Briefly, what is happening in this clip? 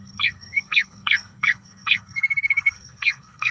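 A recording of bush quail calls played as a lure.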